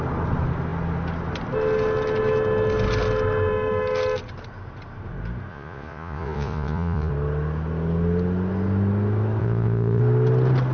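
Steady road noise heard from inside a car on a highway. A two-tone car horn sounds for about two and a half seconds. A few seconds later an engine accelerates hard, its pitch rising steadily for about four seconds.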